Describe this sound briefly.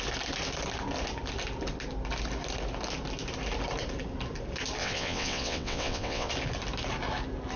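Plastic wrappers of Panini Prizm basketball card fat packs crinkling and tearing as they are worked open by hand: a dense run of crackles with a few short lulls.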